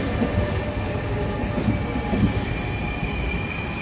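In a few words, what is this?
train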